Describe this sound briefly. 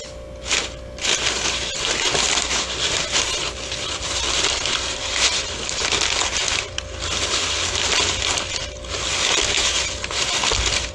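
Strips of brown paper bag crumpled and scrunched by hand into a nest shape: an uneven crackling rustle with frequent louder crinkles.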